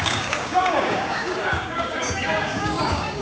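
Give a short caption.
Basketball bouncing on a hardwood gym court amid the players' and spectators' voices, with the echo of a large hall.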